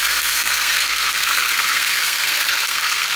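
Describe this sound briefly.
Chicken pieces frying in hot oil in a pan: a steady, dense sizzle with fine crackling.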